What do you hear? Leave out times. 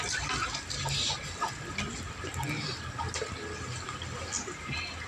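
Outdoor ambience.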